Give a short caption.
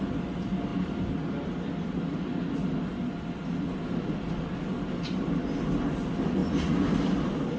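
Interior of a Seoul Line 3 subway car running through a tunnel: a steady rumble of wheels on rail and car noise.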